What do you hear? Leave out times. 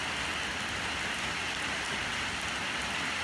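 Steady rain falling: an even hiss with scattered small ticks of drops.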